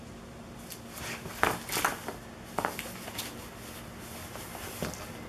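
Ferrets scrambling inside a fabric cat play-tent toy: scattered rustles and light knocks of the cloth as they move under it, loudest about one and a half seconds in.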